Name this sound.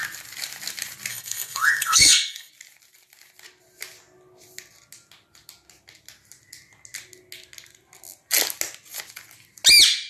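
parakeet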